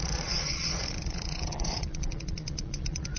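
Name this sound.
fishing reel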